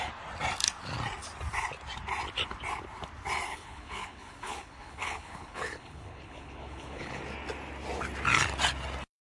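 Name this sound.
squeaky toy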